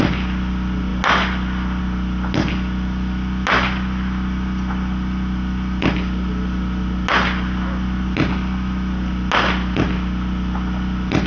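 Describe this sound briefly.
A 25-shot consumer fireworks cake firing.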